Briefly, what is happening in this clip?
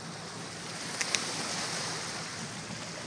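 Small waves breaking and washing up on a sandy beach, with wind buffeting the microphone.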